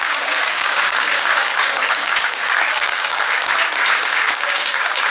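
Football crowd applauding a goal: a dense, steady patter of many hands clapping.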